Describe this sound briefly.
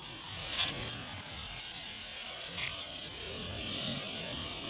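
A steady high-pitched buzzing hiss that grows slowly louder.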